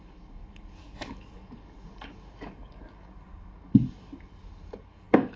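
Russell Hobbs steam iron being worked over fabric on a wooden ironing board: scattered light clicks and knocks, with the loudest knocks near the end as the iron is set down and stood on its heel.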